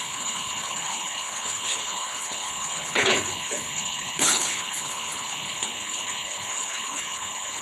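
Metal spoon scraping and knocking against a metal cooking pan while the cooked curry is scooped out: two louder knocks about two and a half and four seconds in, with lighter ticks around them, over a steady hiss.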